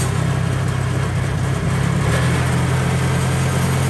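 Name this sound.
harvester engine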